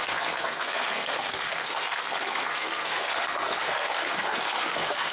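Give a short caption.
Seawater lapping and trickling among shoreline rocks: a steady wash of water with many small splashes and crackles.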